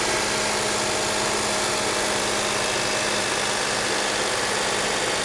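Supercharged 3.0 TFSI V6 of a 2010 Audi S4 idling: a steady hum under an even hiss, with no change in pitch or level.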